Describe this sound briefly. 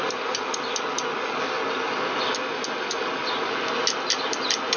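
Hammer tapping a steel flint-striker loop held in tongs on an anvil, in short runs of quick, sharp ringing strikes with pauses between them. Under it, a steady roar, typical of a propane forge burner running.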